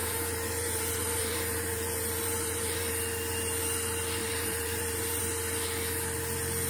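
Steady machine hum with one constant mid-pitched tone over a low drone and a hiss of air, unchanging throughout.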